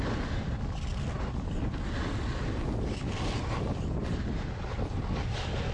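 Wind buffeting the microphone of an action camera carried by a skier moving at about 20 mph: a loud, steady low rumble. Over it come irregular hissing surges of skis carving and scraping across packed, groomed snow.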